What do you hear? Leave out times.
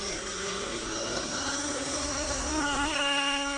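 Radio-controlled model autogyro's engine and propeller running at high power as it takes off and climbs, a steady buzzing with a slowly shifting pitch.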